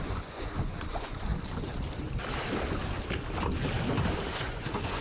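River rapids rushing and splashing around a kayak, with the double-bladed paddle dipping into the water and wind buffeting the microphone. The hiss of the whitewater grows louder about halfway through.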